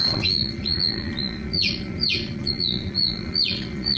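A Copper Marans chick still half inside its shell peeping repeatedly, short high notes that mostly drop in pitch, two to three a second. A brief low falling sound comes right at the start.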